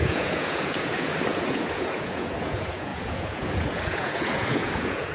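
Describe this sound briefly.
Steady wind and small-wave water noise.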